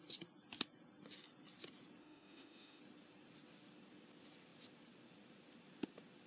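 Trading cards in plastic sleeves handled and flipped through one at a time: soft sliding and rustling, with short sharp clicks about every half second in the first two seconds and another one about six seconds in.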